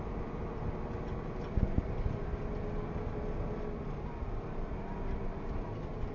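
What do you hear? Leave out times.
Case IH Magnum 7140 tractor's six-cylinder diesel engine running steadily while driving, heard from inside the cab.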